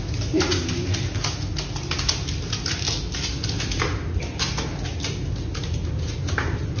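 Rapid, irregular pattering of many small taps and clicks: a group of rockhopper penguins' feet slapping and claws clicking as they hop down stairs and waddle across a hard floor.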